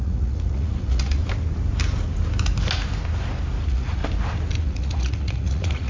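Low steady room hum with scattered small clicks and soft rustles as a pair of wire-rimmed glasses is handled and taken off; the sharpest click comes about two and a half seconds in.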